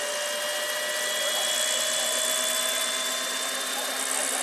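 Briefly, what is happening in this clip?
A 700-size electric model helicopter (a Lockheed XH-51 scale model) winding up its rotor.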